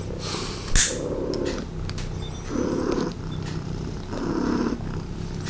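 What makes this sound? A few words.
cat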